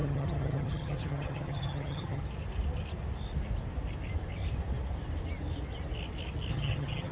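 Low wind rumble on the microphone, with short high bird chirps in the background and a quick run of about five notes near the end.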